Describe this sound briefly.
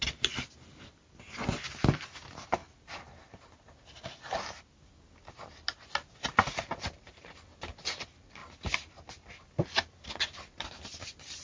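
A sheet of paper rustling and crinkling as hands fold it into a paper airplane and press the creases flat.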